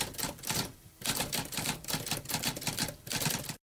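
Typewriter typing: a quick run of key strikes with a brief pause about a second in, cutting off suddenly near the end.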